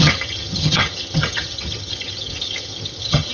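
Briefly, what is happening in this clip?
Kitchen knife cutting tomatoes on a wooden cutting board: irregular sharp taps of the blade striking the board, coming in short quick runs.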